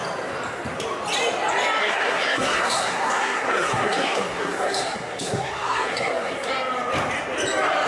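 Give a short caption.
Live game sound in a crowded gymnasium: steady crowd chatter with a basketball bouncing on the hardwood floor a few times.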